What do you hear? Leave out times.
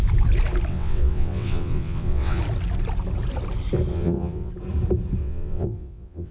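Kayak on a river: water splashing and paddle strokes over a heavy low rumble of wind on the microphone.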